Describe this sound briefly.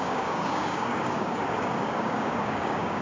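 Steady, unbroken freeway traffic noise: a constant wash of tyres and engines from cars on the adjacent interstate.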